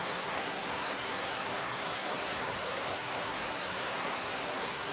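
Shallow creek water running steadily over stones, an even rushing noise.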